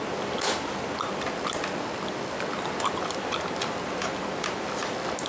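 Plastic retaining clips of a Samsung Series 3 NP350U2B ultrabook's bottom case popping loose as a flathead screwdriver pries along the seam: irregular sharp clicks, the loudest about three-quarters of half a second in. The pops are the expected sign of the case coming apart correctly, not of anything breaking.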